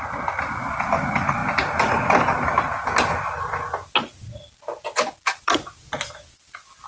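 HO scale model diesel locomotive's electric motor running with a steady hum and whine, stopping about four seconds in. A run of sharp clicks follows, then the motor starts up again near the end.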